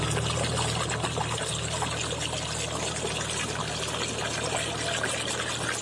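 Water gushing out of a large irrigation pipe into a flooded paddy field, over a steady low engine hum. The sound breaks off abruptly near the end.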